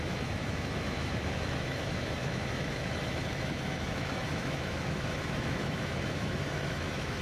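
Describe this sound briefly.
A vehicle moving along a road, its engine, tyre and wind noise running steadily with no rise or fall in speed.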